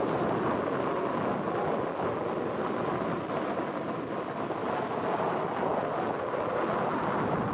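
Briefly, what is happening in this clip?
Storm surf breaking and washing up over a sandy beach, mixed with strong wind buffeting the microphone: a loud, steady rushing noise.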